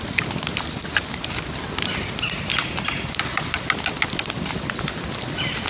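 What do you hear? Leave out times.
A wood campfire crackling faintly with scattered small pops, and a plastic spoon stirring coffee in a camp mug.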